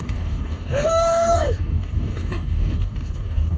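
Steady low engine and road rumble inside a vehicle's cabin, with a woman's short high-pitched squeal about a second in.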